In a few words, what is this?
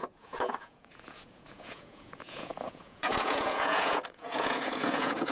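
snow shovel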